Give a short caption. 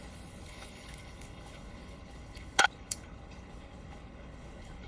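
Serving utensils clinking and tapping against a ceramic dish as food is plated.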